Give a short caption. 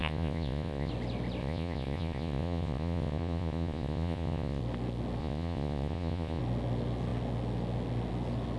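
Steady low hum of an outdoor city street.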